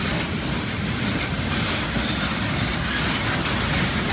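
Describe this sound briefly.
A freight train rolling past.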